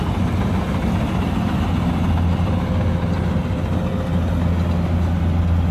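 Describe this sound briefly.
Kubota DC-105X combine harvester's diesel engine and machinery running steadily: a constant low drone with a faint steady whine over it.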